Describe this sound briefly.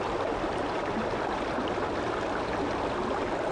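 Small rocky creek running shallow over stones: a steady rush of water.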